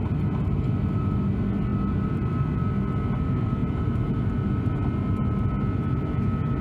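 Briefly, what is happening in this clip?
Engine noise from an Airbus A340-600's Rolls-Royce Trent 556 turbofans at climb power, heard inside the cabin beside the wing: a loud, steady low rumble with a high whine held at one pitch.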